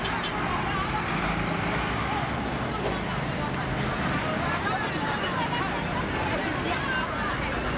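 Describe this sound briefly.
Several voices talking and laughing over one another, against a steady background rumble of road traffic.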